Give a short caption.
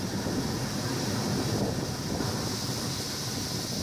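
Hot-air balloon's propane burner firing in one long, continuous blast: a loud, steady hiss.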